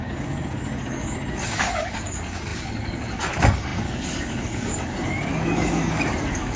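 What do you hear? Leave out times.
Automated side-loader garbage truck's engine running and revving as the truck moves.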